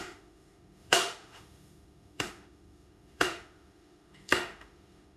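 Six sharp hammer blows, about one a second, each with a short ringing tail.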